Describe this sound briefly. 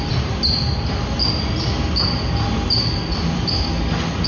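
Treadmill in use.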